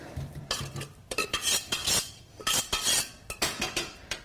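Metal spoon scraping and knocking inside a stainless steel pot as boiled potatoes are scooped out into a metal food mill: a quick, irregular run of clinks and scrapes.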